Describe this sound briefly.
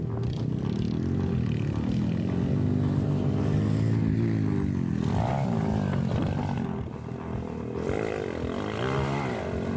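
125cc pit bike engines revving up and down over and over as the bikes are ridden hard round a dirt motocross track.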